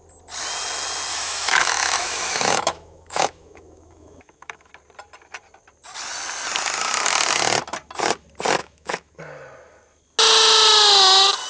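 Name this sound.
angle grinder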